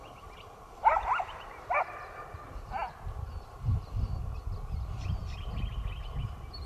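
Pig-hunting dog barking in the reeds, about four sharp barks, two of them close together: the dog opening up on pigs it has found. A low rumbling noise follows.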